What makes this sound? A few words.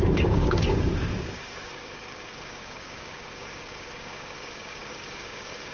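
car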